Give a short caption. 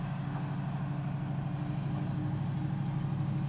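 Freightliner Class 70 diesel locomotive's GE PowerHaul V16 engine approaching under power, its low, steady engine note growing louder throughout as it nears.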